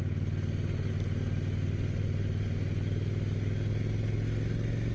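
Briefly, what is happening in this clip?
KTM 790 Duke's parallel-twin engine running at a steady cruise, heard from the rider's position over a constant rush of wind.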